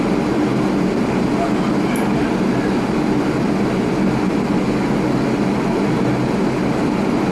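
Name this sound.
room tone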